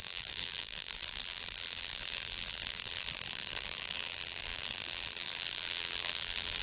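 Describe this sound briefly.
A steady sizzling hiss like food frying in hot fat.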